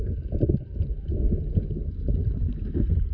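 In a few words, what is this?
water splashing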